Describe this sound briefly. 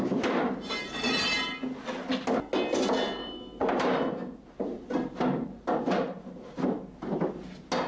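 A cooper hammering on a wooden barrel, driving the hoops down over the staves.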